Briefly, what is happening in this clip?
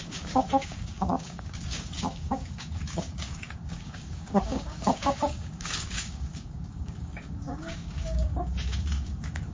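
Backyard hens clucking.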